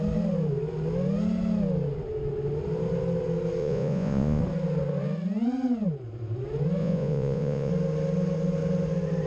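FPV quadcopter's motors and propellers whining as heard from its onboard camera, the pitch rising and falling with the throttle. About five and a half seconds in, a sharp punch of throttle swings the pitch up to a peak and then down, with a brief drop in level, before it settles back to a steady cruise.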